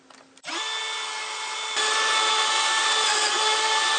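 Makita cordless router switched on about a second in and running with a steady whine, getting louder about two seconds in as its bit bores into the wood.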